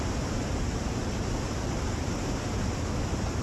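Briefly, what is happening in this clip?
Steady rushing of water from the Ras el Ma mountain spring flowing into the Fouara river.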